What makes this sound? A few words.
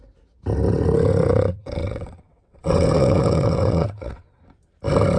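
dog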